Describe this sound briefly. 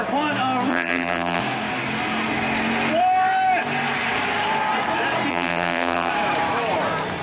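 Street cars racing on an oval track, their engines running hard under acceleration, mixed with spectator voices.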